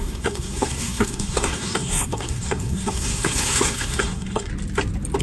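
A man chewing and gnawing on a whole braised chicken (shaoji): a quick, steady run of soft wet mouth clicks, about three or four a second.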